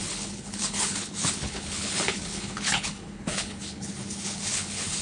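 Bubble wrap and plastic packing rustling and crinkling while a flat-screen TV is handled and slid out of its polystyrene foam end caps, with a few sharper crackles.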